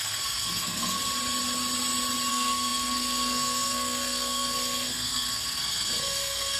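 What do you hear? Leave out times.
CNC wood lathe running and working a wooden blank: a steady high motor whine over a hiss of wood being machined.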